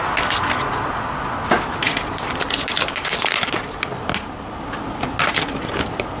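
Thin paper Kinder Surprise leaflet being unfolded and handled, crinkling in short, irregular bursts that are busiest around the middle.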